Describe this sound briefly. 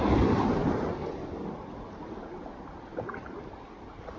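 Small surf breaking and foaming around a sea kayak's bow as it runs in to the beach, with surging washes of water.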